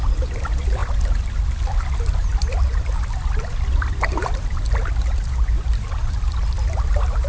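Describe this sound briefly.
Small river flowing, trickling and gurgling with many small bubbling plinks over a steady low rumble.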